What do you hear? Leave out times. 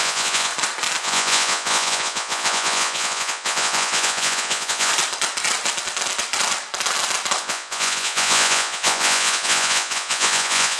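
88-foot string of red Chinese firecrackers burning, a dense, unbroken rattle of rapid bangs.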